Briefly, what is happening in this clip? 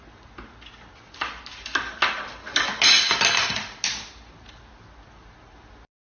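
A wooden spoon rattling and knocking against the handles of a wooden kitchen cabinet door as a cat paws at it, trying to pull it free.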